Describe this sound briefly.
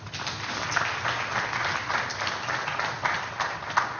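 Audience applauding.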